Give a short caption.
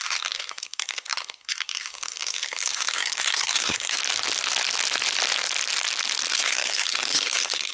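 Hard plastic bubble wrap, folded in layers, being squeezed and rubbed by hand: a dense crackle of many small clicks that comes in waves.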